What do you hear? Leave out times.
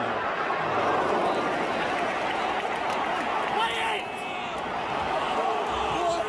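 Football stadium crowd of thousands singing and shouting together, a dense wall of voices.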